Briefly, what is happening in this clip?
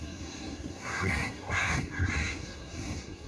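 Crows cawing.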